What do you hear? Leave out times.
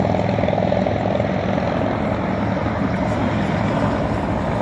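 Steady low engine drone.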